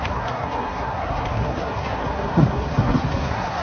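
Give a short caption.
Steady rushing outdoor background noise with a few faint knocks and clicks as a BMX bike is lifted onto a car roof bike rack and set into its clamp.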